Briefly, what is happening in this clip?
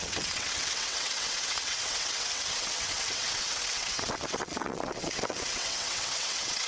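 Wind buffeting the camera's microphone over the steady hiss of skis sliding on packed snow while the camera operator skis downhill, with a few short louder scrapes as the skis turn.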